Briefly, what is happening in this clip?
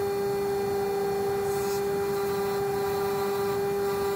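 Mac Afric electric grinder running at speed with a steady motor hum, and faint scrubbing now and then as a small metal part is held against the spinning wheel to clean off rust.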